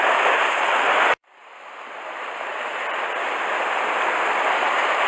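Rough surf washing over rocks, a steady rushing noise. It cuts off abruptly about one and a half seconds in, then fades back up to the same rush over the next few seconds.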